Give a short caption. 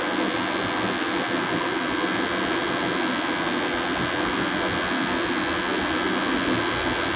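Electric tattoo machine buzzing steadily as the needle works into skin.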